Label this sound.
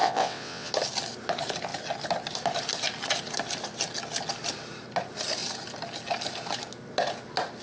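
spoon stirring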